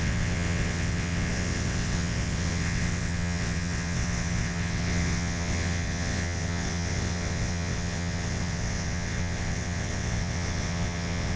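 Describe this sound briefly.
Small diesel engine of a trailer's refrigeration unit, fitted with a Zexel injection pump, running steadily at an even speed.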